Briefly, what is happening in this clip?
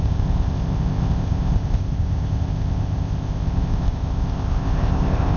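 Motorcycle with loud exhaust pipes running at highway speed.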